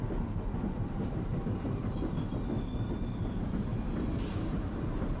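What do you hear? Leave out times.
New York City Subway R62A train running along the platform, its wheels clacking over the rail joints.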